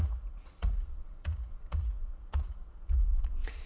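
Computer keyboard keys pressed one at a time: about seven separate keystrokes at uneven spacing, each a sharp click with a dull thump, as a number is typed into a spreadsheet cell. A short hiss comes near the end.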